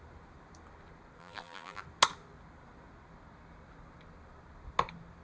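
Computer keyboard keystrokes typing terminal commands. A short run of key presses ends in one hard keystroke about two seconds in, and a few more keys follow near the end.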